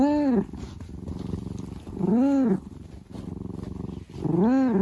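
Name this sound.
cat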